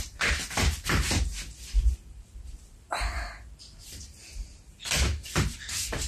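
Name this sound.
thumps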